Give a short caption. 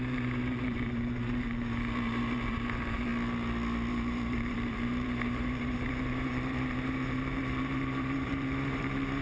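Moto3 race bike's engine heard from an onboard camera, running hard at high revs with a steady high note.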